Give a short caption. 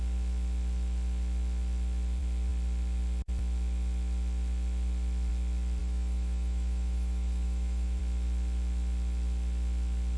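Steady electrical hum and buzz with a faint hiss, unchanging, as from mains hum on an idle audio line.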